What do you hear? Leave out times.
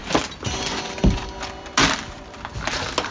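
Plastic snack bags and cardboard snack boxes being tossed onto a sofa and handled: crinkling packaging broken by sharp knocks and thuds.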